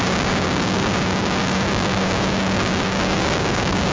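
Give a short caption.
Motors and propellers of a small camera drone, heard from the drone's own camera: a loud, steady hum holding one pitch over a rush of noise.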